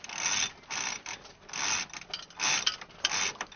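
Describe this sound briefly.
Sailboat jib-sheet winch ratcheting in short bursts as the sheet is hauled in after a tack, about seven pulls, with a pause before the last.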